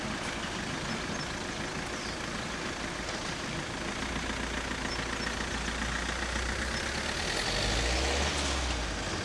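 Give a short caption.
Double-deck electric passenger train passing close by, its wheels clicking over the rail joints.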